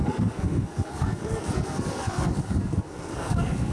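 Wind buffeting the microphone of a camera on a moving bicycle: an uneven, gusty rumble.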